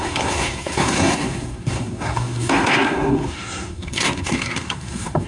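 A crumpled plastic sheet being handled and debris being moved about on a concrete floor: irregular rustling and crackling with scattered knocks, the loudest about two and a half seconds in.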